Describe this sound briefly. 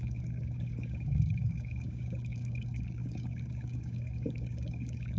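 Muffled water noise as heard by a microphone submerged in a koi pond.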